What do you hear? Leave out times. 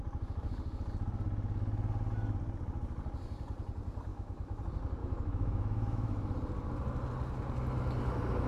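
Motorcycle engine running steadily at low speed, heard from on board the bike as it crawls along a rough, muddy road.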